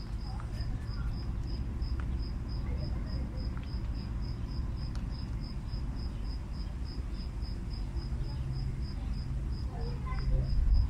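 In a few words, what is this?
cricket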